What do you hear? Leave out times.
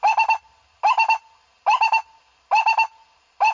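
Barbet calling.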